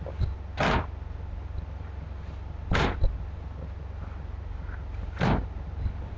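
Elastic trouser braces pulled out and let go, snapping back against the shirt three times, about two to two and a half seconds apart.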